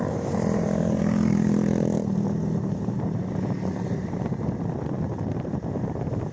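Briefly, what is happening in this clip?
Motorcycle engines running as bikes ride past over a steady rush of wind and road noise.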